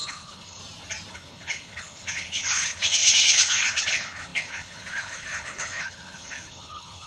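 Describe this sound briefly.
Dollarbirds calling.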